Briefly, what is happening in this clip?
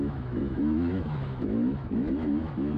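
Dirt bike engine under load on a rocky climb, revving up and down with constant throttle changes.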